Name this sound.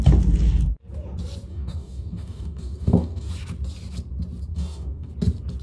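dough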